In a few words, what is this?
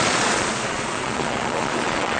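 speedboat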